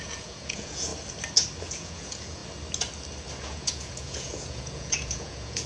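People eating: irregular light clicks and soft wet chewing sounds over a low steady hum.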